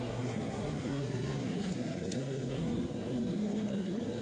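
Motorboat engine running with a steady low hum, over wind and water noise; a couple of faint clicks about two seconds in.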